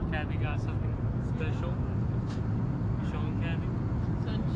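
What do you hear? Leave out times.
Jet airliner cabin noise in flight.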